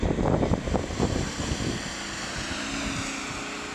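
Ineos Grenadier off-roader driving through mud and puddles, its engine running under splashing and irregular thuds of mud and water for the first two seconds. After that comes a steadier engine drone that slowly fades.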